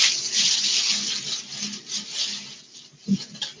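Rustling of a bag and clothes being handled and pulled about, loudest at the start and thinning out, with a soft thump near the end.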